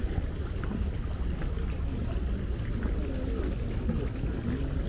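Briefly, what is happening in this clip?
Steady trickle of running water from garden fountains or water channels, with faint murmuring voices in the background.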